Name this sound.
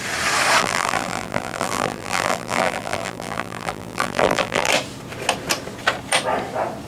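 VHS tape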